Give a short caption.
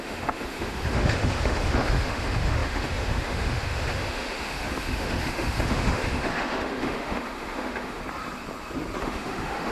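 Mountain bike rolling over a rough, rocky trail.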